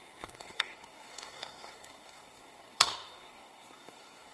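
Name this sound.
crack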